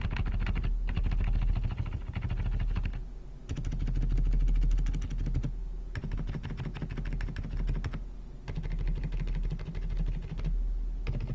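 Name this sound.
mechanical keyboard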